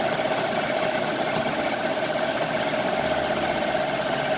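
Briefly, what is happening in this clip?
Multi-needle embroidery machine running steadily as it stitches, a continuous even mechanical hum without pauses.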